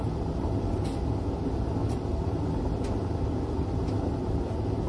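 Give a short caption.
Hoover front-loading washing machine running with a steady low rumble, with scattered sharp clicks over it.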